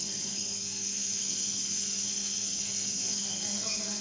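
Steady hiss of gas flowing from a CareFusion Infant Flow SiPAP driver through its patient circuit during setup and calibration. A steady low hum runs underneath.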